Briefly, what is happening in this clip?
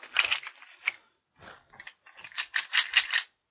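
A plastic-wrapped bundle of wood blanks being unwrapped and handled: crackling plastic film and clicks.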